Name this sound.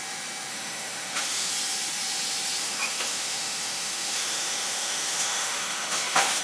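compressed air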